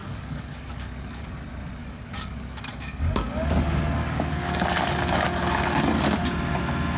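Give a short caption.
Case 590 backhoe loader's diesel engine running as the machine moves through mud.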